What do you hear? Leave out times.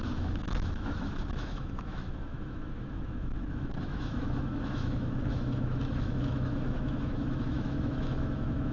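Mercedes-Benz Citaro city bus engine running, its pitch shifting a few times, with a faint rising whine and frequent rattling.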